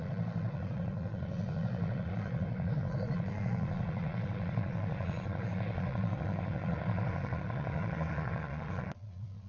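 Ship's engine running with a loud, steady, low drone as the vessel leaves the harbour. About eight and a half seconds in it cuts off abruptly to a quieter engine drone.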